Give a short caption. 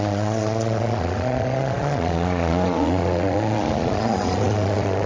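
A procession of cars passing one after another, their engines overlapping and rising in pitch again and again as each car accelerates.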